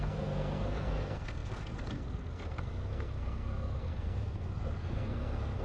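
BMW trail motorcycle engine running steadily as the bike rides along a loose gravel track.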